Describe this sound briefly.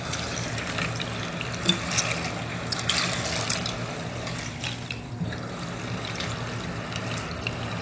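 Water trickling and splashing in a glass bowl of water beads, over a low steady hum.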